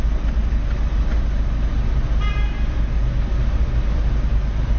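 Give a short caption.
Steady low rumble of a car moving slowly in city traffic, with a short high toot late on.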